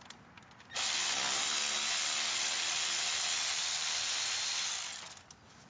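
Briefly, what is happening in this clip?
Hand ratchet clicking and metal tools clinking on a truck's front steering knuckle as the wheel speed sensor is worked loose.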